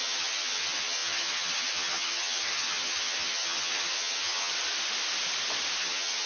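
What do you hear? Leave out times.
A steady hiss throughout.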